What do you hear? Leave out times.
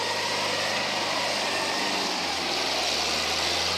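Steyr-Puch Pinzgauer 4x4 off-road truck's engine pulling at low speed up a rough dirt climb.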